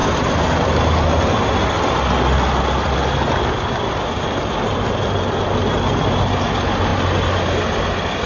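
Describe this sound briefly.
Garden-scale live-steam locomotive and its wagons running along the track, a steady running noise.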